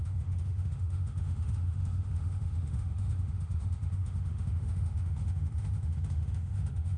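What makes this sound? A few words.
car engine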